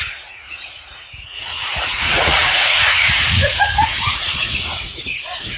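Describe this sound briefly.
Small waves washing up on a sandy shore, the hiss of each wash swelling and falling away.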